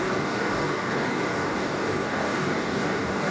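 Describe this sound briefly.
Steady machine hum with a few faint, high, steady whining tones in it; it does not change.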